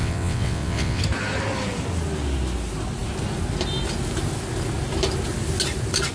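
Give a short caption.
Metal spatula scraping and clanking against a wok while stir-frying, over a steady sizzle.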